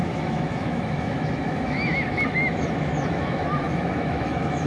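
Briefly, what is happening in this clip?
Distant airplane engines running steadily while the aircraft taxis, a constant low rumble with hiss.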